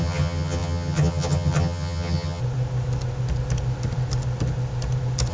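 Typing on a computer keyboard: irregular key clicks, a few a second, over a steady low hum.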